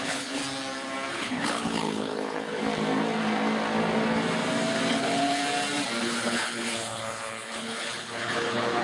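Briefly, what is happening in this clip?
Classic racing motorcycles passing at speed one after another, several engines overlapping, each engine note rising and falling in pitch as a bike approaches and goes by.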